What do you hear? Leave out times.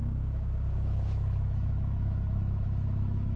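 A Rival 34 sailing yacht's inboard engine running steadily at a constant low drone as the boat motors into a rough sea. Wind and rushing water sound over it.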